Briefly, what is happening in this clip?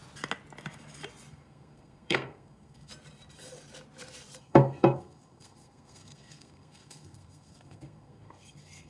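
Handling a pink Starbucks tumbler with a stainless-steel cup and a black plastic lid on a wooden table: a handful of separate knocks and clicks as the cup and lid are set down and picked up.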